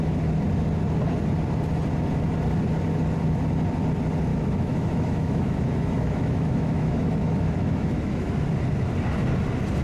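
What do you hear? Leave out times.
Running noise of a JR KiHa 75 diesel railcar, whose Cummins diesel engine drones at a steady pitch.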